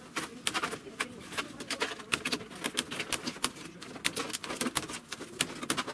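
Snap-in plastic latches of a Samsung UE49NU7171 TV's back cover clicking and cracking one after another as the cover is pried off by hand: a quick, irregular run of sharp clicks.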